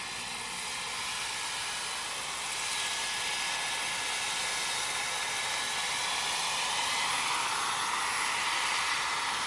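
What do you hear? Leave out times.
Turbine-powered Bell 412 scale model helicopter in flight, its turbine and rotor making a steady jet-like hiss and whine.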